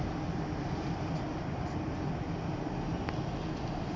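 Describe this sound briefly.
Boeing 747-400 cabin noise at a window seat: the steady rumble of the jet engines and airflow through the fuselage.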